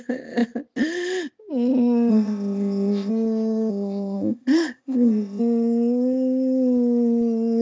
Speech > Solo speech
This is Dr Yemisi Ekor imitating an older child crying. Recorded in a room with minimal background sound on my iPhone 12, no processing. We use this sound to enhance realism of healthcare simulations. First used University of Ghana Medical Centre MTSC for SimPACT May 2025.